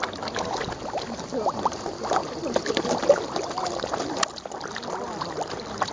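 Koi and carp crowding at the water's surface, their mouths gulping open and shut, making a busy, continuous mix of many small wet smacks, slurps and splashes.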